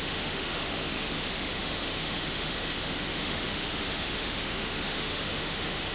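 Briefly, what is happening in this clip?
Steady, even rushing noise with a low hum underneath, holding the same level throughout.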